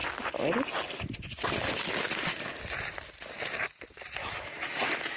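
Footsteps crunching on a gravel path, with a louder scraping scuff about one and a half seconds in.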